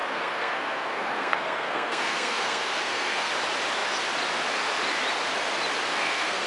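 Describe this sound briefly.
Steady, even outdoor hiss with no distinct source standing out, and a few faint ticks.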